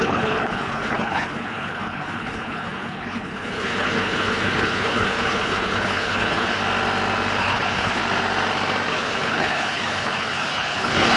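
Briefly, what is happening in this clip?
John Deere compact diesel tractor engine running steadily under a front loader carrying a round hay bale.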